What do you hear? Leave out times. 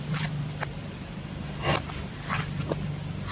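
Thick slime pressed by hand and spread and cut with a butter knife on a table, giving scattered sharp clicks and pops.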